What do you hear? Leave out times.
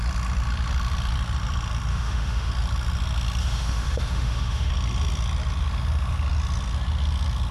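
Tractor engine running steadily at low speed, a deep even drone with no revving.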